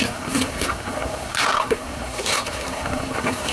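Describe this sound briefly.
Squid and its own juices simmering in a pan, a steady bubbling with scattered sharp pops and clicks.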